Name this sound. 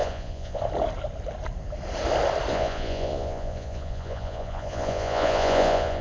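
water splashing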